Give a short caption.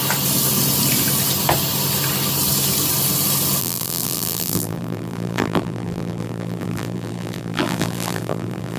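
Kitchen tap running into a stainless steel sink while fish is rinsed by hand in a plastic bowl, with occasional light knocks.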